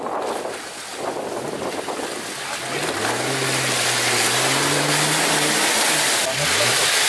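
Jeep Wrangler engine revving hard as it pushes through deep mud, its pitch climbing over a few seconds and then dropping and rising again near the end. Behind it is a steady rushing noise from the spinning tyres throwing mud.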